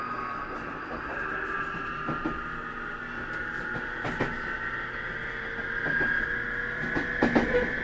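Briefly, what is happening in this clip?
Onboard running sound of a JR Kyushu 811 series electric train as it gathers speed: the traction motors' high whistling 'jet sound' rises steadily in pitch, with wheels clicking over rail joints.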